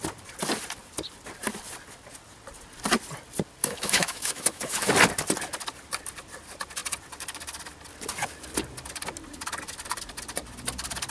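Mason's trowel scraping and scooping mortar in a plastic mortar tub: a string of irregular scrapes and knocks, the loudest about five seconds in.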